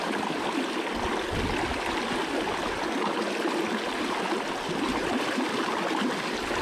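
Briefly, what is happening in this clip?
River current rushing and splashing around half-submerged logs: a steady, unbroken flow of water.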